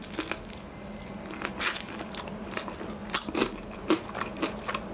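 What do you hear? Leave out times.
Close-up eating sounds: crunching bites and chewing of crispy fried chicken, with irregular sharp crackles of the breading and wet mouth sounds.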